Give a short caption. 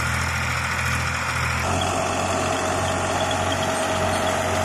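Preet 4549 tractor's diesel engine running steadily under load while it pulls a rotavator through the soil.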